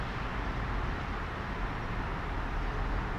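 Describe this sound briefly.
Steady roar of a twin-engine jet airliner's engines on final approach, with a fluctuating low rumble underneath.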